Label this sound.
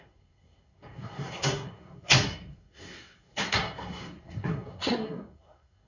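handling noises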